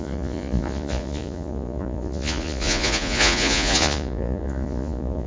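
Plastic crinkling and rustling in irregular strokes, loudest for a stretch about two and a half seconds in.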